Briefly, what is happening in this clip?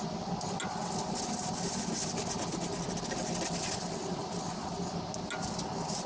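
Wood lathe motor running with a low, steady hum while a cloth is held to the turning bowl.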